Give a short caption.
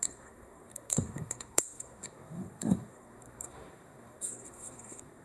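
Metal parts of a partly stripped 1911 pistol being handled on a wooden tabletop. Scattered light clicks and knocks.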